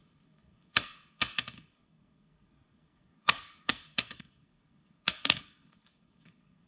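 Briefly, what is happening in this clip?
About ten sharp cracks in four short clusters, each with a brief ringing tail, over a faint steady background.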